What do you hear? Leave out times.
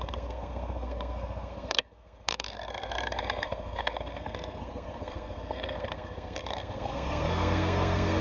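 Honda Ruckus scooter's small single-cylinder four-stroke engine running under way, pitch rising as it accelerates in a few surges, over wind and road noise.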